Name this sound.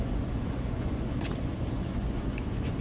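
engine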